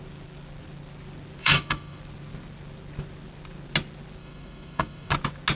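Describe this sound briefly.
Sparse small plastic clicks from a Revue Pocket 250 camera as it is handled.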